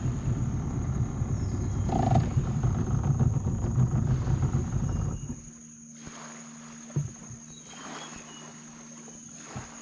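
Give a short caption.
Small boat engine running steadily.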